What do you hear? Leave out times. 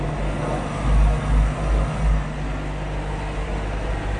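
Semi-truck's diesel engine running slowly, a steady low hum heard from inside the cab.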